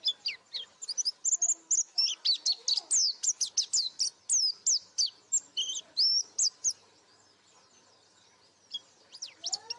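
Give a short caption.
Songbird chattering in long bouts of rapid, high, short notes, broken by two short pauses.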